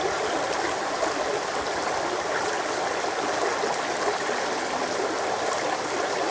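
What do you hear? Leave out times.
Shallow, rocky brook babbling steadily as water runs over and around stones in small riffles.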